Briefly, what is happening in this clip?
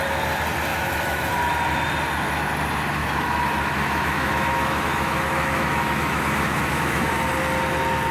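Massey Ferguson diesel tractor engines running steadily under heavy load as they haul a loaded sugarcane trolley.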